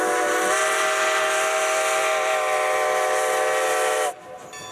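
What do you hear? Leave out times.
1924 Baldwin 2-10-0 steam locomotive working hard under load, its exhaust beating quickly and evenly and growing louder as it approaches.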